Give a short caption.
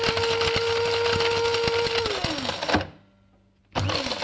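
Electric coffee grinder grinding chunks of chaga mushroom.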